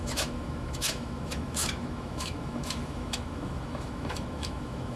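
Paintbrush strokes on canvas: short, irregular scratchy swipes, about eight of them, with gaps of a fraction of a second to a second between them.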